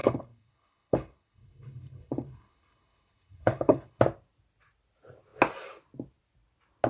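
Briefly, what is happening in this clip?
Kitchen knife cutting tomatoes on a wooden cutting board.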